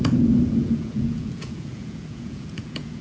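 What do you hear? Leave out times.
Light, scattered clicks and taps of small metal lock parts and tools being handled on a tabletop as a pin-tumbler lock is taken apart, over a steady low hum.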